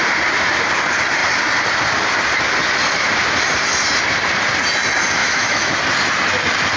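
Freight train of covered hoppers and tank cars rolling past at close range: a steady, loud noise of steel wheels running on the rails.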